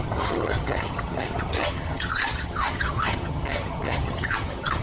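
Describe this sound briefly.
Close-miked chewing and biting of chewy, gelatinous food strips, with many short wet clicks and crunches.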